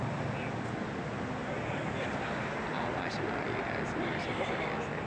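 Steady running noise of a moving shuttle bus heard from inside the cabin: engine and road noise with no sudden events.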